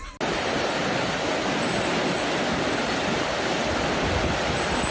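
Steady rush of a rocky mountain creek's white-water rapids, starting abruptly about half a second in.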